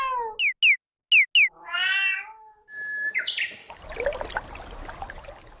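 A cat meowing twice, with four quick, high, falling chirps between the two meows. Then a bird's whistled call that steps upward in pitch, followed by fainter twittering.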